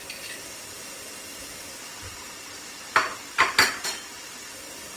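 Liver, onion and carrot stewing in a lidded frying pan over a low gas flame, sizzling faintly and steadily. About three seconds in there is a quick run of about four sharp clinks, like crockery or a utensil knocking.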